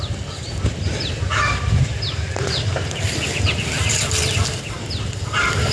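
Birds chirping in short, quick notes that fall in pitch, repeated every half second to a second, over a faint low rumble with a few soft clicks.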